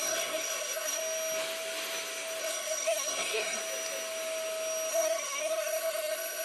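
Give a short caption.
Vacuum cleaner running steadily with a constant whine.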